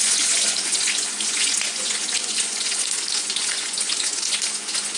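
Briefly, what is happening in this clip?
Sliced onions sizzling and bubbling in hot oil in a wok.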